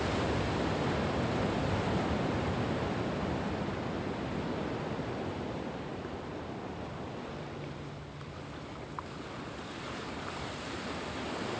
Santa Barbara, CA 93106美国 - The sound of the sea waves
I recorded the sound of the sea waves during afternoon. There was no high winds during that time. I used the Tascam DR-40X to record the sound.